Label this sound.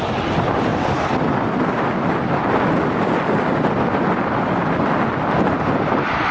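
jet engine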